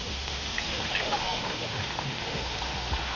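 Pieces of fish frying in a wide pan of hot oil over a wood fire: a steady sizzle with many small crackles as more pieces are lowered into the oil.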